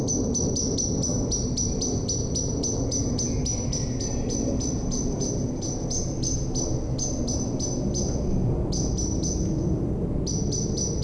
Berlin Bürknerstr., backyard window - blackbird, aircraft
quiet evening, it's cold, a blackbird is singing, an aircraft is passing by
(SD702, S502ORTF)
Berlin, Germany, 3 May 2017